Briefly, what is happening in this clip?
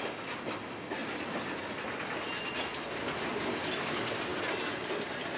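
Railroad flatcars of a freight train rolling past at trackside: steel wheels clattering over the rails.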